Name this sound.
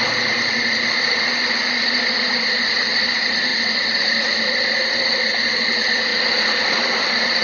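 insects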